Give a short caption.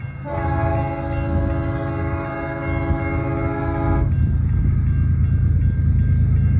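A BNSF diesel locomotive approaching with its engine rumble growing steadily louder. It sounds two long blasts on its chord horn.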